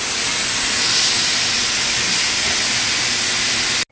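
Steam hissing steadily from the leaking pressure regulating valve on a Tuttnauer autoclave's steam line. It is a loud, high-pitched hiss that holds constant.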